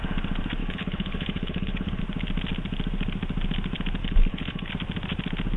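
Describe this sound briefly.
The four-stroke single-cylinder engine of a 2002 Yamaha YZ250F dirt bike, heard from the rider's helmet camera, revving up and down through the gears while riding a dirt trail.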